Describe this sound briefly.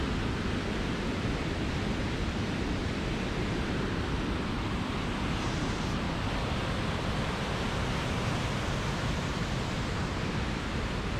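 Whitewater of Avalanche Creek rushing through a narrow rock gorge: a steady, loud rush of water that hardly changes.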